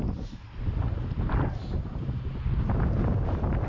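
Wind buffeting the handheld camera's microphone: a loud, uneven low rumble that dips briefly about half a second in.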